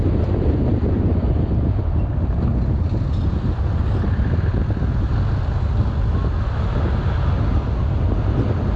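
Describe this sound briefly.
Steady road and wind noise of a car driving at moderate speed, a low, even rush with wind on the microphone.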